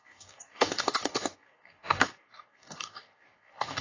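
Computer keyboard keys being pressed to delete typed text: a quick run of key clicks about a second in, then shorter clusters of clicks roughly a second apart.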